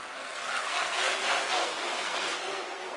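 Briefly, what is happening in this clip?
A group of mountain bikes riding past on a tarmac road, with a steady rush of knobby tyres on the asphalt and a faint wavering hum as the riders near, mixed with wind on the microphone.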